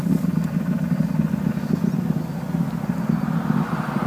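Distant Delta IV rocket's engines in ascent: a steady low rumble with a ragged, crackling texture.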